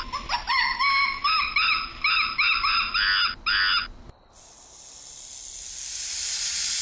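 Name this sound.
monkey, snake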